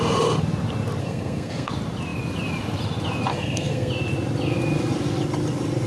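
About eight short, high chirping calls, each sliding down in pitch, come one after another from about half a second in to about four and a half seconds in, over a steady low hum. A single sharp click about one and a half seconds in is the loudest sound.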